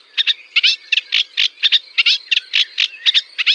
Vers le Lac, Pollieu, France - printemps dans le Bugey
Rouserolle effarvate
Tascam DAP-1 Micro Télingua, Samplitude 5.1